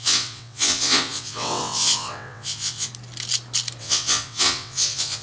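Utility-knife blade sawing back and forth through the dry, hard keratin segments of a rattlesnake's rattle: a quick, irregular run of crisp scraping clicks.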